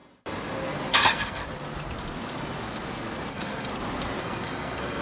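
Chicken skewer sizzling on a round grill plate under an overhead heater: a steady sizzle with small ticks, and one sharp clack about a second in.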